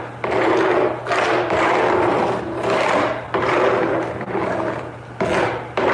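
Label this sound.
resin spreader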